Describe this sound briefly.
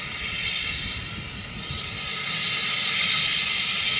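Narrow-gauge steam locomotive working: a rising hiss of steam.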